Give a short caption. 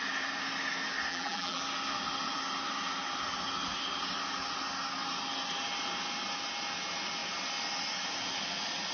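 Electric heat gun running steadily.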